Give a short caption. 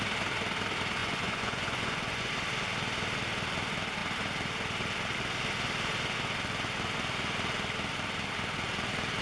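Steady, loud cabin noise of a HeliJet Sikorsky S-76 twin-turbine helicopter in cruise flight: an even rush of turbine and rotor noise with a faint high whine, unchanging throughout.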